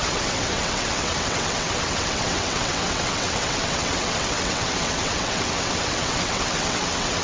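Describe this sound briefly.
TV static: a steady, even hiss of white noise, brighter toward the high end, with no change in level.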